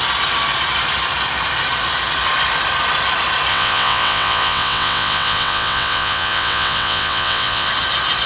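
Steady rolling clatter of a long string of HO scale model freight cars running slowly on model track.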